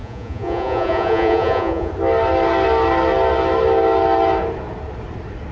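Locomotive air horn, a Nathan K5LA five-chime, sounding a chord in two blasts, a shorter one and then a longer one, over a low steady rumble of the approaching freight train.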